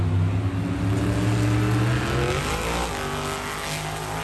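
Monster truck's supercharged V8 engine revving hard, its pitch climbing about three seconds in and then falling back.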